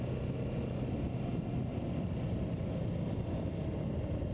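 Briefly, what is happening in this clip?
Harley-Davidson V-twin motorcycle engine running at road speed on a climbing road, its pitch drifting gently up and down with the throttle, over a steady rush of wind.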